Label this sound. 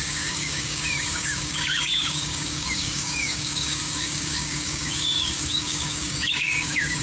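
birds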